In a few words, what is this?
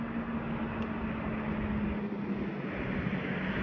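bus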